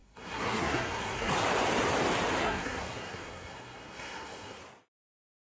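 Sea surf: a rush of breaking waves that swells in, then slowly dies away and stops about five seconds in.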